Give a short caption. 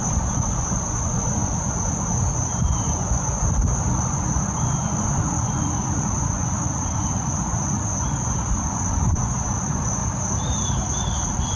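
Insects trilling steadily in one continuous high note, with a few short faint chirps over it. A few dull thumps.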